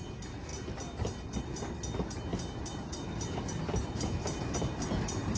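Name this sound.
train cars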